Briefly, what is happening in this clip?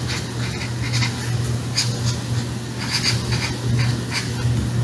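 Felt-tip marker writing on a small square of construction paper: faint, irregular scratching strokes as the letters are drawn, over a low steady hum.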